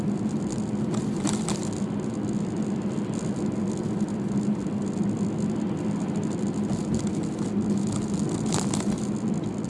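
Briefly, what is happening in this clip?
Car on the move: steady low road and engine noise.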